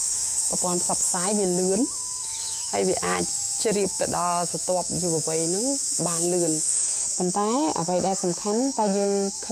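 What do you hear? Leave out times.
A person's voice talking in quick, rising and falling phrases, over a steady high-pitched hiss.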